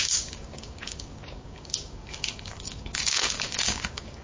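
Foil protein-bar wrapper crinkling as it is peeled open, in short bursts: a sharp one at the start, a brief one about two seconds in, and a longer stretch just after three seconds.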